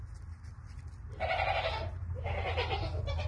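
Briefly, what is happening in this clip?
Newborn piglets squealing.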